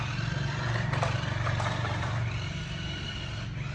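Toy remote-control car's small electric motor and gears whirring steadily as its plastic wheels roll across a tile floor.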